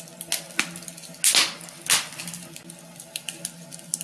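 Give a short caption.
Wood fire crackling.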